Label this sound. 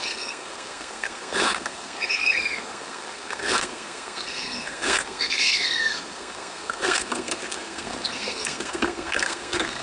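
utility knife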